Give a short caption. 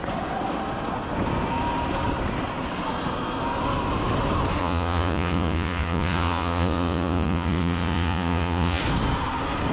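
Sur Ron electric dirt bike being ridden over a dirt track: a steady rush of tyre and wind noise, with the electric motor's whine rising and falling in pitch as the throttle is worked.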